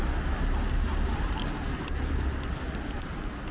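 Night-time city street ambience: a steady low rumble with a faint hum of distant traffic, and a few faint, sharp ticks from about half a second in.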